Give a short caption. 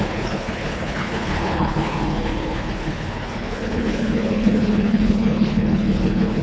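Street ambience.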